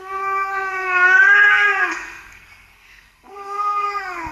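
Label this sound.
cat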